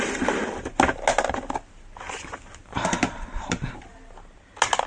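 A clear plastic box with vent holes being handled and opened by hand: plastic rustling and scraping with several sharp clicks, the loudest about four and a half seconds in.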